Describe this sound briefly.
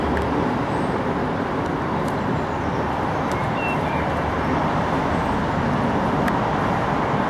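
Steady rushing background noise of distant road traffic, with a few faint high chirps.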